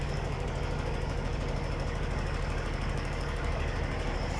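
An engine idling steadily, a fast even rumble with no change in speed.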